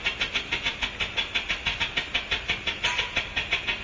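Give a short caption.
Raccoon RA8036 1.4G ground fountain burning its white strobing flame: a loud rushing hiss that pulses rapidly and evenly, with a couple of sharp pops.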